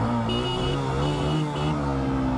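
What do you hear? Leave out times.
Two 125 cc single-cylinder motorcycles, a Honda Shine 125 and a KTM RC125, launching from a start.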